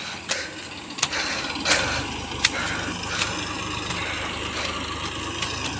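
A small engine, likely the walking power tiller seen in the paddy, running steadily with a low hum that comes in about half a second in. Scattered sharp clicks and taps sound over it.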